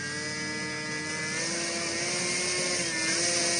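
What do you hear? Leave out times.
Radio-controlled model airplane's motor and propeller running, a steady buzz that gradually rises in pitch and gets louder as the throttle is opened.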